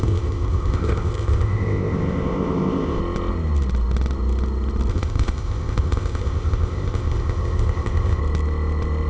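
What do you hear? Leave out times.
Motorcycle engine accelerating.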